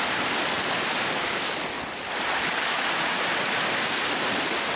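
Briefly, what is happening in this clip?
Sea waves washing and surging, with wind buffeting the microphone: a steady loud rush with a few brief lulls.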